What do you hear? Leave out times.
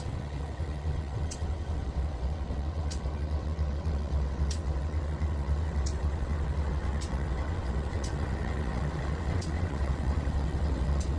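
BNSF GE C44-9W diesel-electric locomotives' V16 diesel engines rumbling at low speed.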